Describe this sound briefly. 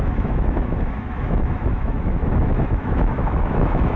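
Wind buffeting the microphone of a camera on a moving road bicycle: a loud, steady, low rumble.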